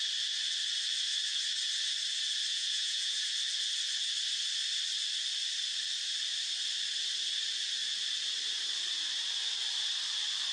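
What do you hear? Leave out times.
Cicadas calling in a loud, steady, high-pitched drone that never breaks.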